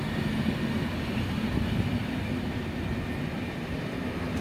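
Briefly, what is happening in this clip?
Steam locomotive whistle, a many-note chime.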